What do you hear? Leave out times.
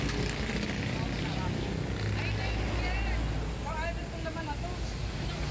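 Road traffic passing close by, with cars, trucks and motorcycles going past in a steady low rumble that swells as each vehicle passes.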